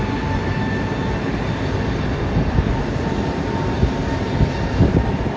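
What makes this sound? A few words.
jet engine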